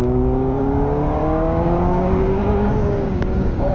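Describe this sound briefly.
Kawasaki ZX-10R's inline-four engine through an Arrow exhaust, accelerating hard in one gear.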